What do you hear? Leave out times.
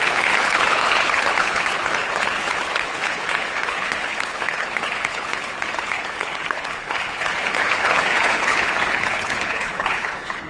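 Audience applauding in a hall, with sharp close-by hand claps standing out.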